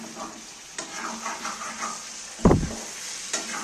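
Spatula stirring and scraping chicken curry in a metal pan on a gas stove, the curry sizzling softly as it fries. A single loud low thump comes about two-thirds of the way through.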